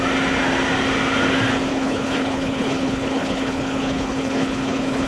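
Daewoo Puma 200LMSA CNC turning centre under power: the subspindle's B-axis slide moves with a wavering whine that stops about two seconds in, over the machine's steady hum. A sharp clunk comes right at the end.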